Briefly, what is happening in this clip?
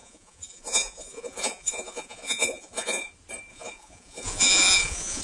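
Small metal pieces hanging on thin wire clink and tap against a drinking glass as they are dipped into water, with scattered handling clicks.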